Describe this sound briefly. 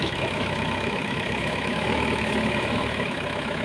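Manitou backhoe loader's diesel engine running under work as the front bucket pushes and lifts brush, its sound swelling and easing with the load.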